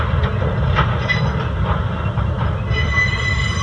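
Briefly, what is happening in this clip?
Distant CSX equipment work train rolling slowly across a steel trestle bridge.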